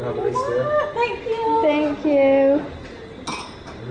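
A woman's voice vocalizing in drawn-out, sliding tones, then a single short, sharp clink near the end.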